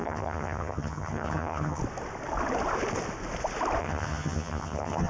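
Chum salmon flopping in shallow water over river stones, making irregular small splashes.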